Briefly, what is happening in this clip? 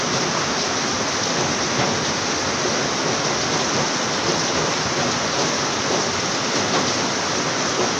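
Rain falling steadily: an even, unbroken hiss of drops with no let-up.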